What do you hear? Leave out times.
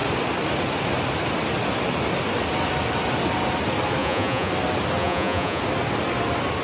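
Kamadaru waterfall: a steady, even rush of falling water.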